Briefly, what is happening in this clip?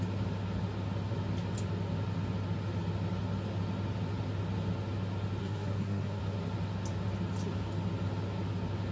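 Steady low machine hum, as from an appliance motor or fan, unchanging throughout, with a few faint ticks scattered through it.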